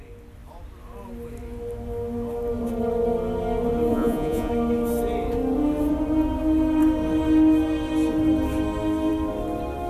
McDougall - Hunt, Detroit, MI 48207, USA - Heidelberg Project
3 September